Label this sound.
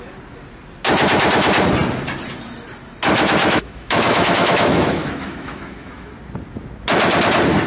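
machine gun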